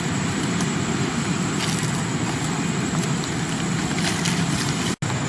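Steady outdoor background hiss and low rumble with a few faint rustles; the sound cuts out for an instant about four and a half seconds in.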